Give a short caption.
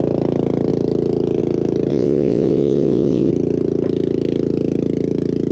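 Long-tail boat engine running steadily.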